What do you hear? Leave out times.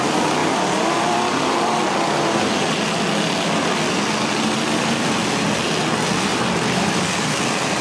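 Several demolition-derby truck engines running hard at once, revving up and down unevenly as the trucks drive and manoeuvre.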